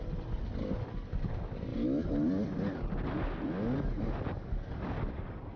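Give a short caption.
Enduro dirt bike engine heard from the rider's helmet camera, revving up and falling back again and again as the throttle is worked over a rough dirt trail, over a steady low rumble.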